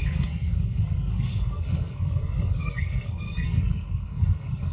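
Outdoor ambience: a steady low rumble with a few short, high chirps scattered through it.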